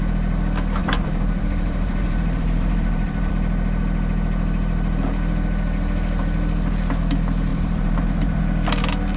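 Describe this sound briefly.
Mahindra 1626 compact tractor's diesel engine running steadily while it powers the 1626B backhoe, with occasional sharp knocks.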